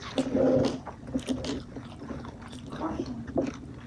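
A person chewing and biting food, with irregular wet mouth clicks and a louder mouthful about half a second in.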